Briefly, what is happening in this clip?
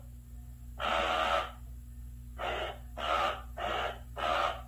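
Loud breathing close to the microphone.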